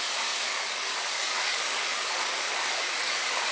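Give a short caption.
Peppercorn A1 three-cylinder Pacific steam locomotive 60163 Tornado approaching at speed with a loaded train, a steady rushing hiss that grows slowly louder as it nears.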